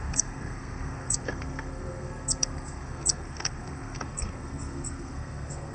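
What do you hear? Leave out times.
Small songbirds calling.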